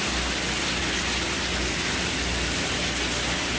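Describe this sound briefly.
Steady splashing and bubbling of water in aerated live-fish holding tanks, fed by inflow pipes.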